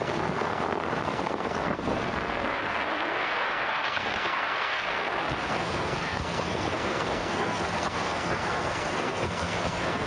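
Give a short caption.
A small motorboat under way: the engine runs with a steady hum over wind buffeting the microphone and water rushing past.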